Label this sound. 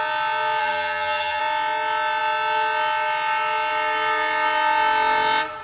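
train horn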